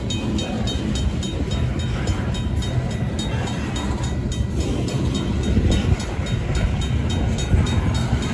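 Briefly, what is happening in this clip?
Freight cars (covered hoppers and tank cars) rolling past at a crossing.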